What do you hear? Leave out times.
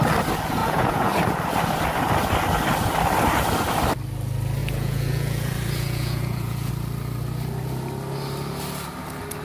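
Motorcycle engine running steadily while riding, with wind rushing over the microphone.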